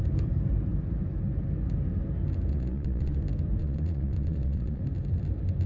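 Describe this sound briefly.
Steady low rumble of a car's engine and tyres heard from inside the cabin while driving slowly in city traffic.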